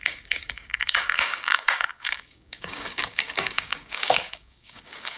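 Thin plastic gloves and paper and plastic first-aid packaging crinkling and crackling as they are handled, in irregular bursts of crisp crackles with short pauses between them.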